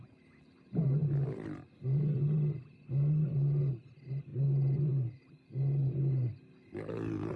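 Lion roaring: a series of six short, low roars about one a second. About six and a half seconds in, harsher snarling follows as the lions scuffle.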